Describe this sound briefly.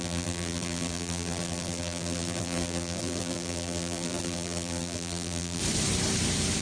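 Bridge-type CNC gantry milling machine face milling a metal workpiece with a 160 mm face mill: a steady cutting noise with a constant hum under a rain-like hiss of coolant spray and falling chips.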